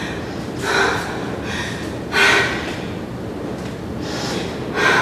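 A woman breathing hard after a bodyweight HIIT workout: four short, noisy breaths spaced a second or two apart.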